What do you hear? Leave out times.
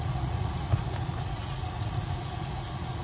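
Steady low roar of a gas wok burner running under the wok.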